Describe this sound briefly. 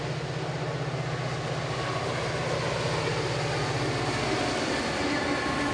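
EMD JT26C-2SS diesel locomotive, a 16-cylinder turbocharged 645 engine, working under power as it passes.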